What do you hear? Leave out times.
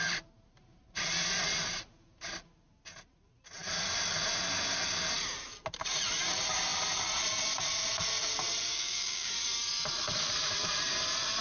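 Small cordless electric screwdriver whirring as it backs out the Phillips screws of a laptop's bottom cover.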